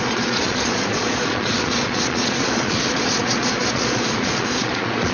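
Hands rubbing over cardstock, smoothing a paper card panel flat with a run of irregular rubbing strokes that die away about five seconds in.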